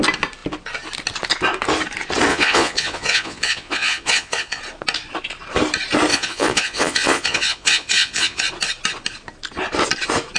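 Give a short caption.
Close-up eating sounds: chopsticks clicking and scraping against a plate as food is pushed from it into the mouth, with chewing and crunching, in many short irregular bursts.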